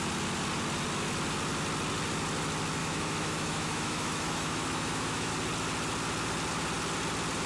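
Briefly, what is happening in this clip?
Van's RV-9A light aircraft's piston engine and propeller running steadily on the ground while the new engine is being run in; the note edges up slightly over the run.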